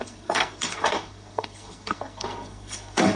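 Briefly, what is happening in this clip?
A cupboard door is pushed shut with a loud thump.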